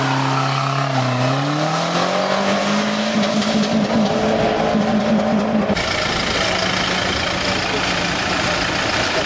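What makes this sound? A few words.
jeep engine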